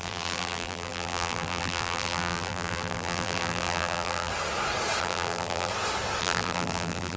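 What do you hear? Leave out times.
Malaysia Airlines Boeing 737-800's CFM56-7B jet engines running as the airliner taxis past.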